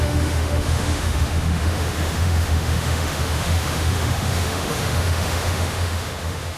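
Wind buffeting the microphone and water rushing past a boat under way, an uneven low rumble with hiss above it, fading out near the end.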